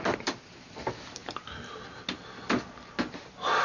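A few faint, irregularly spaced clicks close to the microphone, with a short hiss near the end.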